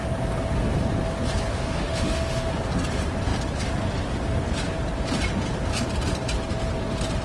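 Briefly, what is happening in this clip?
Broad-gauge freight train of hopper wagons rolling past, hauled by two ST44 diesel locomotives: a steady low rumble with irregular clicking and clacking of wheels over the rail joints.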